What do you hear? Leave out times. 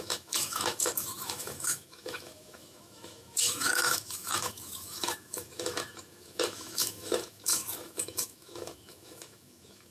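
Crunching and chewing of baked clay: pieces of a terracotta cup bitten off and ground between the teeth close to the microphone, in irregular sharp crunches with brief pauses between bites.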